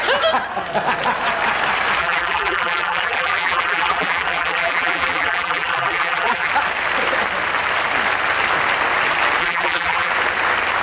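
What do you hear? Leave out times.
A studio audience applauding and laughing, one long unbroken round of applause.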